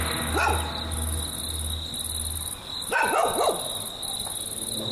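Crickets chirring steadily in the night, with a dog barking once about half a second in and again in a short run of barks a little past halfway.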